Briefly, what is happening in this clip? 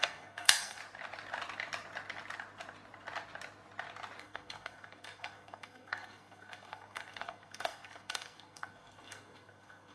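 Small precision screwdriver working screws out of a plastic clockwork toy tractor's body: a run of light, irregular clicks and scratches as the tip turns in the screw heads and the toy is handled.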